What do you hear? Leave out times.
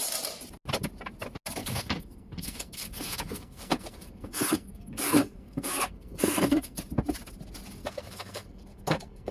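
Flat-pack furniture parts being unpacked and handled: plastic packaging rustling, and boards and metal fittings knocking and clattering, in short irregular bursts.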